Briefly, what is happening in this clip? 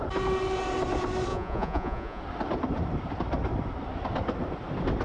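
A 15-inch-gauge narrow-gauge train running along the line, a steady rumble with the rhythmic clatter of wheels over the rail joints.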